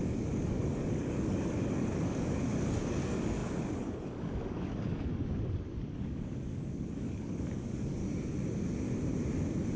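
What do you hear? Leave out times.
Rough ocean surf breaking and whitewater foaming around the wader, with wind buffeting the microphone.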